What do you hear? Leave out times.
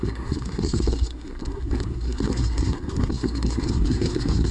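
Mountain bike riding down a rough dirt trail: continuous rattling and clattering of the bike over the bumpy ground.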